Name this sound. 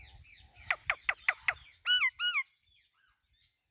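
parakeet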